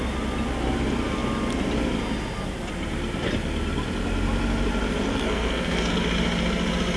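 Diesel engine of earthmoving machinery, a wheel loader working beside a dump truck, running steadily as a low hum that grows a little stronger near the end.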